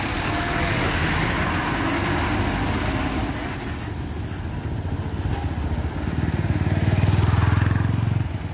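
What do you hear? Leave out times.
Road vehicle driving along.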